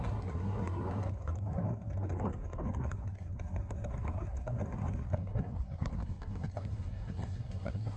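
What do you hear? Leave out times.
Bicycle riding over a rough dirt trail: tyres crunching and the bike rattling over bumps, with wind on the microphone.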